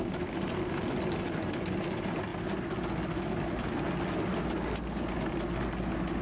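A child's red ride-on go-kart's wheels rolling over paving stones, a continuous rattling rumble.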